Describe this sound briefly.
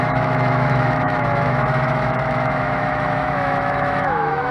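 Tarantula X6 quadcopter's motors and propellers whining in flight, several pitches at once.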